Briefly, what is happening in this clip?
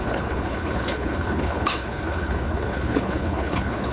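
A steady low mechanical hum, with a thin steady tone above it, like a running fan or air-conditioning unit; a few soft clicks and mouth sounds of someone eating mango come through it.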